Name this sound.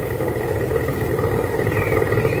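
paramotor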